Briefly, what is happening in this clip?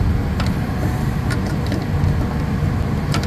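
Steady low drone of a running rooftop refrigeration condensing unit, with its compressor and condenser fan going.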